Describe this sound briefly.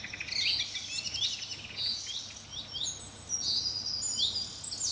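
Small birds singing: clusters of quick high chirps and trills.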